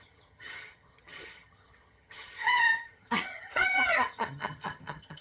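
A child puffs air at birthday candles three times, then blows a party blower: two loud reedy honks about two and a half and three and a half seconds in, the second longer, followed by a string of short sputtering bursts.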